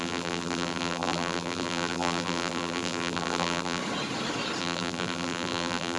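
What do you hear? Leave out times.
Steady road and engine noise heard from inside a moving vehicle's cabin.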